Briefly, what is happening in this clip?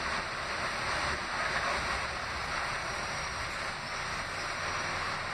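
Steady rumble and hiss inside an R68A subway car, with no sharp events.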